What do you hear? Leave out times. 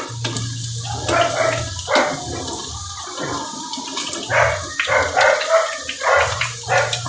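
Hot oil sizzling and crackling around battered chicken pieces frying in a pan, with sharp clicks of tongs against the pan and chicken as the pieces are turned.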